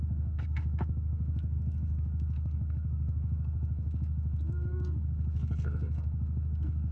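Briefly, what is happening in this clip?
Car engine idling steadily, heard from inside the cabin as an even low hum with a fast regular pulse. A few faint crinkles and clicks of burger wrappers are heard over it.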